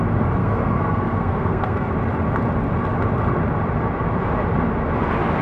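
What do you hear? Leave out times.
Car driving along a wet, flooded road, heard from inside the cabin: a steady rumble of engine and road noise.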